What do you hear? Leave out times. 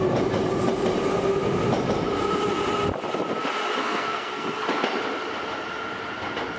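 Hankyu electric train pulling away alongside, its traction motors whining in a pitch that rises steadily as it gathers speed, over the rumble and clack of wheels on the rail joints.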